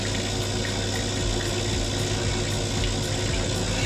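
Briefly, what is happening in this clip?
Cylinder honing machine's coolant system running: a steady pump hum with coolant pouring and splashing in the tank, unbroken throughout.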